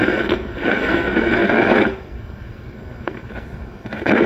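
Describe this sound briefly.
Cassette tape playing through the small built-in speaker of a Wynford Hall AM/FM radio cassette recorder, thin and scratchy. The deck plays poorly and only runs while the cassette is held down.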